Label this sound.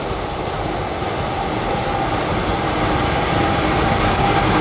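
freight train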